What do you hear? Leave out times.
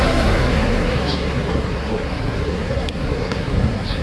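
Road traffic: motor vehicles running and passing.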